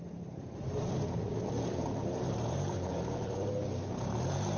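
Honda Genio scooter's 110 cc single-cylinder engine revving up from idle about a second in, driving the CVT and rear wheel, its pitch rising and falling. The repaired CVT runs smoothly, with the earlier jingling and knocking gone.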